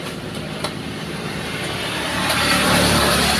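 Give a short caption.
Small motorcycle engine idling steadily, running after its starter was triggered by jumping the starter-relay wire.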